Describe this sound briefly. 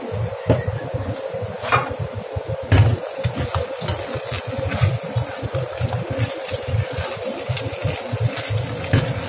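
Scattered taps, clinks and rustles of hands seasoning and mixing cubed celeriac and carrots in a stainless steel pot.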